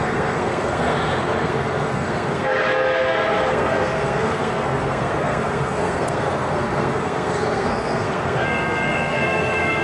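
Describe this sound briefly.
Amtrak diesel passenger locomotive sounding its air horn in four blasts, short, long, very short and long, roughly the pattern of a grade-crossing signal, over the steady rumble of the approaching train.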